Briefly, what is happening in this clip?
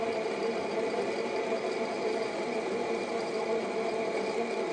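Titus coffee grinder grinding a 21 g dose of espresso beans: a loud, steady grinding whir that starts suddenly.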